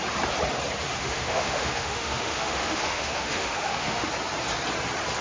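Water from a shallow stream rushing over rocks: a steady, even wash of noise.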